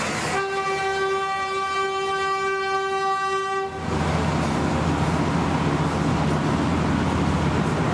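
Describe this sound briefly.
Train horn and whistle signals over the steady rumble of a moving train.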